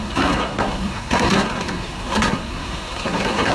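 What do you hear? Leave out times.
Heavy earthmoving machinery working.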